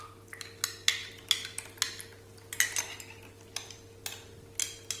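Metal teaspoon clinking and scraping against the inside of a drinking glass as yeast water is scraped out of it: a string of irregular light clinks.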